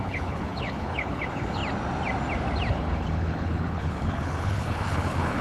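Accessible pedestrian crosswalk signal sounding its walk indication: a quick falling chirp followed by two or three short ticks, repeating about once a second and stopping about three seconds in. Steady city traffic noise runs underneath.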